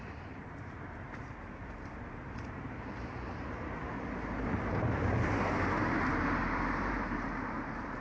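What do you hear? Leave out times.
A car driving past on the street.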